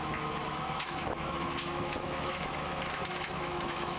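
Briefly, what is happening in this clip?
Trawler's net drum and deck machinery running steadily with the trawl, a constant mechanical hum with scattered creaks and clicks from the netting and gear.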